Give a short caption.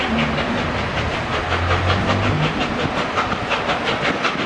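LNER A4 Pacific steam locomotive 60007 'Sir Nigel Gresley' working a passenger train, its exhaust and the wheels on the rails running steadily.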